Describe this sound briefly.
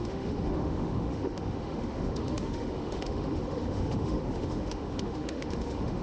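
Hurricane-force wind and driving rain: a steady, heavy rumble of wind with many sharp raindrop ticks scattered through it, heard through the rain-spattered glass of a vehicle.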